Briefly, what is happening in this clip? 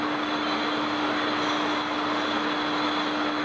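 Bottle-handling machinery of a glass-bottle hot-water sterilizer line running steadily: a constant mechanical rush over a low hum.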